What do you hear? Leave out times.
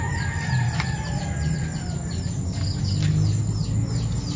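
Chickens and roosters calling repeatedly in the background, crowing and clucking, over a steady high whine and fast ticking.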